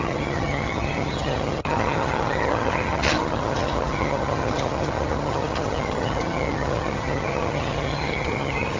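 Small birds chirping and twittering in short, scattered calls over a steady outdoor background hiss and low rumble, with a faint steady hum. The sound cuts out for an instant about one and a half seconds in.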